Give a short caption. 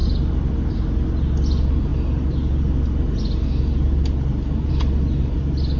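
Car stopped at a red light, heard from inside the cabin: a steady low engine and road rumble.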